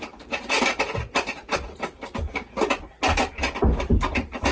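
Irregular clicks, rustles and light knocks of small household items being handled while a room is tidied, with a few dull thumps about three to four seconds in.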